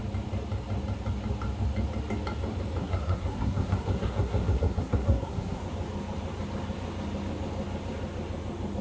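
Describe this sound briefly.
Candy GrandO Plus front-loading washing machine spinning its heavily overloaded drum: a low, pulsing rumble that builds with light rattling ticks.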